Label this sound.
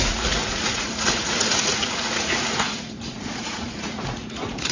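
plastic bag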